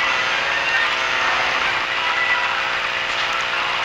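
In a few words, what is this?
hum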